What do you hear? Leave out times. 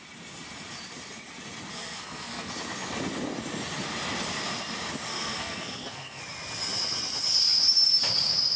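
Loaded container wagons of a freight train rolling past.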